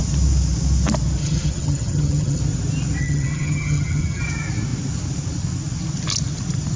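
Outdoor ambience with a steady low rumble, a sharp click about a second in and another near the end, and a faint high animal call lasting about two seconds midway.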